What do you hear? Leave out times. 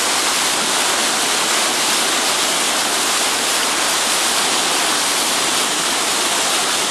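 A ship's bow wave rushing and splashing along the hull: a loud, steady wash of water.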